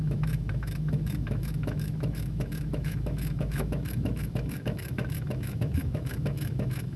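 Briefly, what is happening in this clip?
Ratchet wrench clicking in quick, even runs as a mounting bolt on a diesel fuel injection pump is undone.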